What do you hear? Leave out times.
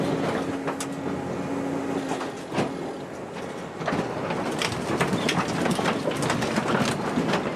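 Corrugated sheet steel crumpling, creaking and cracking as a Cat excavator's bucket presses down on it and its tracks roll over it, with the excavator's engine running.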